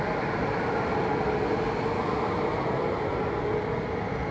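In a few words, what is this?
freight train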